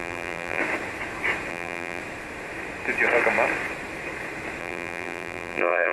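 Icom IC-706MKIIG transceiver receiving a 75-metre single-sideband channel between overs: steady band-noise hiss, with a few brief, faint words from a weak station about two and a half seconds in.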